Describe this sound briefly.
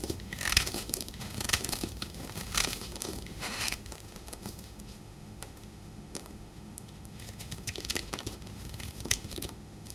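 Utility knife blade shaving a dried bar of soap: a continuous, irregular run of short crisp scrapes and crackles as brittle flakes break away.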